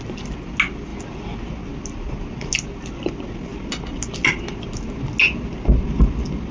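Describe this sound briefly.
Close-miked chewing of amala, okra soup and roasted chicken, with irregular sharp wet mouth smacks.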